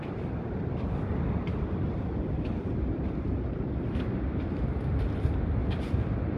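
Steady low rushing noise of ocean surf and wind, with a few light clicks of footsteps on sand and small stones.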